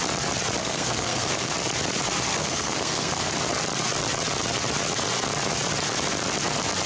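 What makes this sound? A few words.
rain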